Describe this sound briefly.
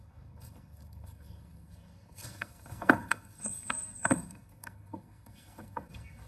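Screwdriver turning a screw into a scooter's plastic body panel.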